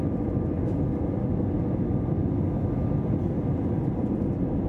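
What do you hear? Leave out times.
Cabin noise of an Airbus A320 landing, heard over the wing: a steady rush of jet engines and airflow on short final.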